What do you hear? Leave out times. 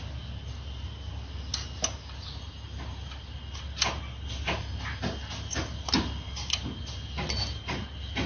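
Irregular light metallic clicks and clinks from hands and a tool working on a brush cutter engine's centrifugal clutch.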